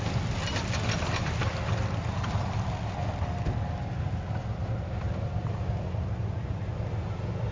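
Four-door Jeep Wrangler's engine working as it climbs a loose pea-stone hill, tires spinning in the stone, under a steady low wind rumble on the microphone.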